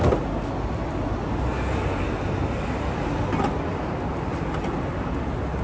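Steady running and road noise from a Honda Gyro Up three-wheeled moped under way, with a few short knocks near the start.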